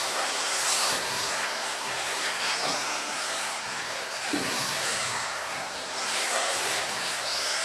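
Radio-controlled offroad racing cars running on a track, their motors making several high whines that glide up and down in pitch as they accelerate and brake, over a steady rushing noise.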